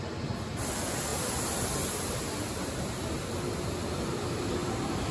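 N700S Shinkansen bullet train running alongside the platform, a steady rushing noise of the passing cars, with a high hiss that joins about a second in.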